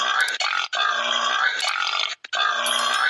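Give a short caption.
A string of separate animal sound clips cut one after another.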